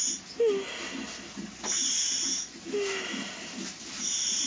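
Entonox (gas and air) demand valve hissing each time a labouring woman inhales through the mouthpiece: three drawn breaths, each under a second, about two seconds apart. Between them come her low breathing and a short falling voice sound about a second in.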